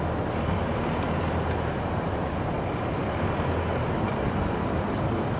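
Car driving slowly, a steady low rumble of engine and tyres on concrete, picked up by a camera mounted on the outside of the car.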